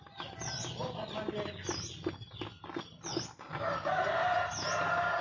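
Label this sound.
rooster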